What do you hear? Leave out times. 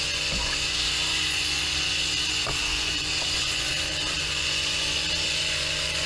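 A small engine of a garden power tool running at a steady speed.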